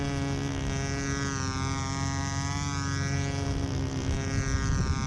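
Enya 61 two-stroke glow engine on a control-line stunt model running steadily at full power with no throttle, its propeller buzz rising and falling gently in pitch in slow waves as the plane circles. Low wind rumble on the microphone underneath.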